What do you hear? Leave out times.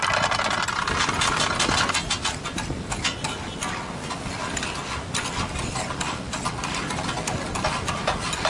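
Rapid metallic clatter of two steel spatulas chopping and scraping on a large flat iron tawa during katakat cooking.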